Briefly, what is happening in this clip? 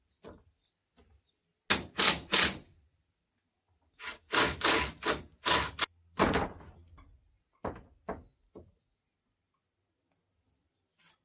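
Hammer striking nails through corrugated roofing sheets into the roof timbers.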